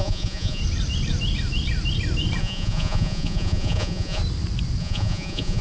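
Outdoor ambience: a steady low rumble, with a bird singing a quick run of descending notes and faint short ticks later on.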